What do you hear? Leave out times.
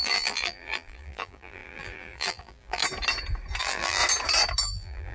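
Hanging steel rifle targets, dented by bullet hits, clinking against their straps and mounts as they are handled. There are a series of sharp metallic clinks, some leaving a brief high ringing note.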